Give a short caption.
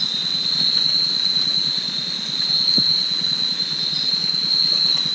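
Night insect chorus: a steady high-pitched trill that wavers slightly, over a low background hiss, with a couple of faint taps.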